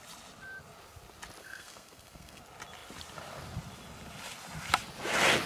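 Footsteps in snow, growing loud near the end, with two faint short beeps about a second apart early on from an avalanche transceiver in search mode.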